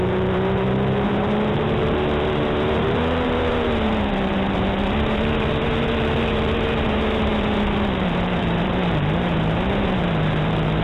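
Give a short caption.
Pro Stock pulling tractor's turbocharged diesel engine, heard from on board.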